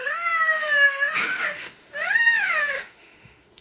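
A child's voice making two long, high-pitched wordless calls: the first drawn out for nearly two seconds, the second shorter, rising and then falling in pitch.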